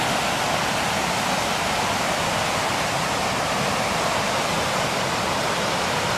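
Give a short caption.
Steady rush of the Katun River's fast, turbulent water over rocky rapids.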